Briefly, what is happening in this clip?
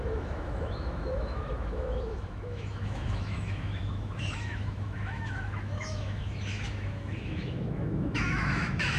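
Birds calling in the open air.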